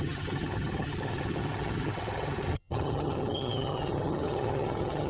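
Motorboat engine running steadily at a constant pitch, with a brief dropout of all sound about halfway through.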